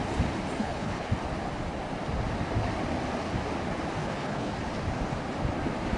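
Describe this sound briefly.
Steady rush of sea and wind at the water's edge.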